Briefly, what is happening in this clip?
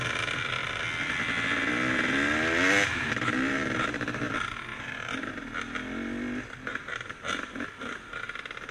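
Off-road dirt bike engine heard from the rider's helmet, revving up and falling back again and again as it is ridden along a dirt trail, over a steady rushing noise.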